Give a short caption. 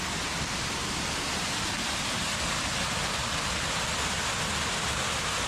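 Rain-swollen creek water rushing over a small waterfall, a steady roar that grows gradually louder.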